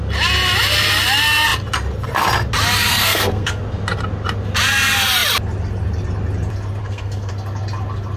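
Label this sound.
power drill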